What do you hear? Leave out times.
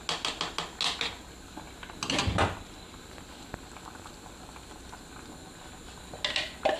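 Spatula scraping and tapping against the inside of a plastic food-processor bowl while thick pepper purée is scraped out, in quick clicking strokes.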